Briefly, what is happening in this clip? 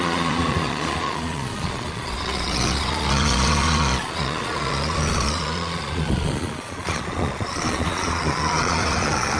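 Kubota M9540 tractor's diesel engine running under load as its front dozer blade pushes loose soil and rocks. The engine speed rises and falls over and over, with a couple of brief clanks.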